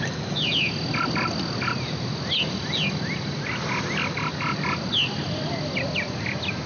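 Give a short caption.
Purple martins calling faintly from a flock circling overhead.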